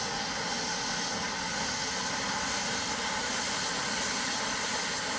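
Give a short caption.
Bell 429 helicopter's turbine engines starting up as the main rotor spins up.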